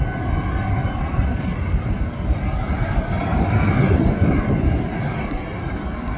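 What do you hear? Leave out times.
Steady aircraft engine noise: a low rumble with a faint high whine.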